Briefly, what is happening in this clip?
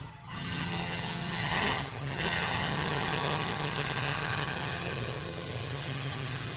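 Rock-racing off-road buggy engine revved hard again and again, its pitch climbing with each stab of throttle and falling back.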